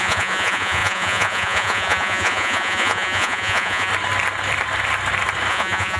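Crowd applauding: dense, steady clapping with no break.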